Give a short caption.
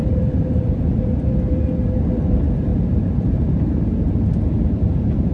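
Airbus A320neo passenger cabin on final approach.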